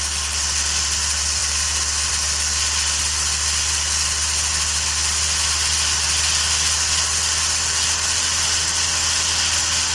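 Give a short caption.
Steady low drone of a vehicle travelling at speed, with a constant hiss of wind and road noise, picked up by a camera mounted on the vehicle. The engine note holds level, with no revving up or down.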